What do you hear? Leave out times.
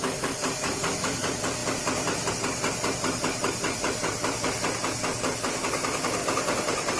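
HighTex 733PLC extra-heavy-duty programmable sewing machine stitching through five plies of 4 mm nylon webbing.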